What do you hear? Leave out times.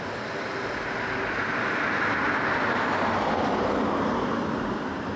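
A vehicle passing by.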